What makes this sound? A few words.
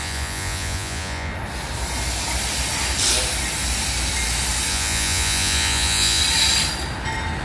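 freight train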